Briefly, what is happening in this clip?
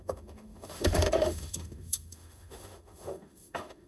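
Hands working a fuel pump's small hose and metal fittings back into place in the tank access hole: scattered clicks, light metallic rattles and rubbing.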